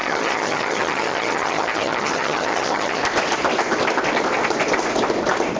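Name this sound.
audience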